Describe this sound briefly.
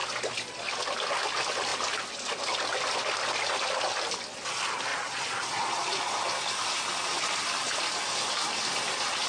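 A low hum with several sharp knocks and clatters.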